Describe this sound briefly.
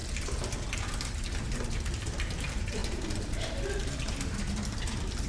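Steady hiss and low hum of an old videotape recording.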